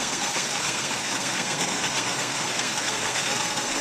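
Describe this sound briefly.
Food processor motor running steadily, its blade churning tomatoes, sun-dried tomatoes and garlic into a chunky raw marinara purée.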